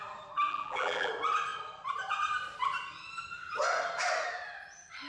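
Shelter dog barking repeatedly in a kennel, about a dozen sharp, high-pitched barks in quick succession, with the loudest about three and a half seconds in and near the end.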